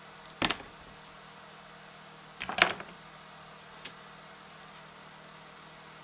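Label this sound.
power plugs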